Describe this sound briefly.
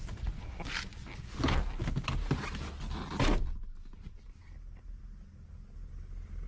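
Footsteps.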